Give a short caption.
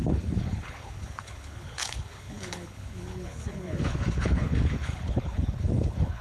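Indistinct voices of people talking close by, over a low rumble.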